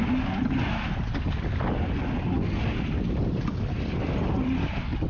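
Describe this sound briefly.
Wind buffeting the microphone on a small boat crossing choppy lake water, with water splashing and lapping against the hull.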